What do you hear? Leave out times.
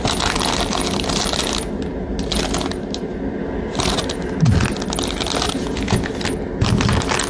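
Foil trading-card packs crinkling as they are handled and sorted.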